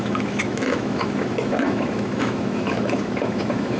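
A person chewing a mouthful of baked squash crepe, with irregular soft clicks and smacks of the mouth, the loudest a little under two seconds in.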